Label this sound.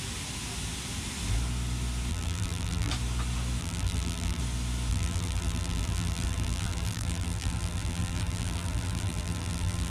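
aircraft cabin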